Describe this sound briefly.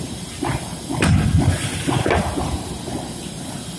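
Concrete hollow blocks being stacked by hand.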